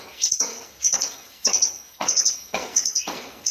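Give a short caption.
A caged blue nuthatch (rambatan doraemon) singing steadily.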